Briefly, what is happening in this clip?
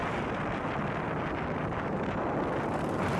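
Wind buffeting the microphone on a moving motorcycle, with the engine running underneath at a steady cruising speed.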